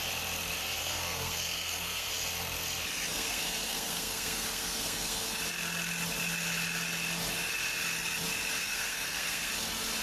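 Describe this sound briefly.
Motor-driven cue-shaping lathe running, its cutter shaving a spinning wooden cue blank: a steady hum under a continuous rasp of wood being cut.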